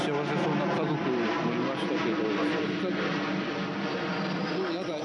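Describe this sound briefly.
Airplane flying low overhead.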